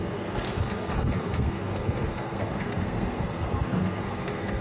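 A person biting and chewing a slice of bread with jam: soft low thumps and small ticks over a steady background hiss.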